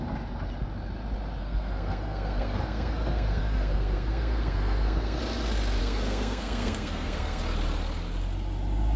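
Mitsubishi Fuso Canter light truck's diesel engine climbing a steep, rutted grade, a steady low rumble, with a rush of hiss as the truck passes close about five and a half seconds in.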